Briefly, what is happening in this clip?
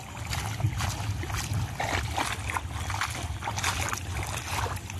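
Rubber boots and gloved hands working in a flooded, muddy rice paddy: repeated splashing and sloshing of shallow water and mud as clumps of weeds are pulled up. A steady low rumble of wind on the microphone runs underneath.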